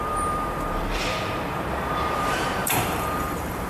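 Fuel injector test bench draining test fluid from its measuring cylinders after a flow test: a steady low hum with a faint thin whine, and a single sharp click about three seconds in.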